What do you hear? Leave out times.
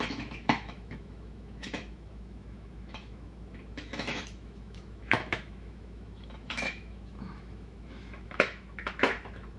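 Makeup compacts and cases clicking and clacking as they are handled, opened, closed and set down: about a dozen short, sharp clicks at irregular intervals.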